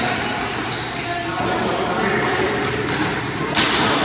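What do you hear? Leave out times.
Badminton rally in a large hall: several sharp racket strikes on the shuttlecock.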